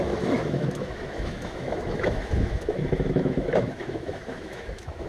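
Ambient sound aboard a small fishing boat at sea: wind buffeting the microphone over the wash of water against the hull, with a faint low hum underneath.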